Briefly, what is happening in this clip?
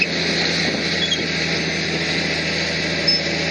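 Heavy diesel earthmoving machinery running: a steady engine drone whose pitch rises and falls several times, as under changing load.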